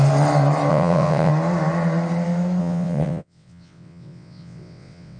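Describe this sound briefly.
Rally cars racing past one after another, engines revving and climbing in pitch as they accelerate.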